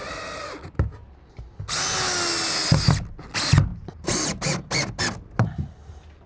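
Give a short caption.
Cordless drill driving screws to fix metal GIB rail channels onto timber wall studs.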